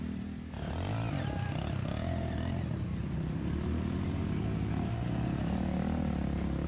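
Dirt bike engine running steadily. It eases off briefly about half a second in, then pulls again.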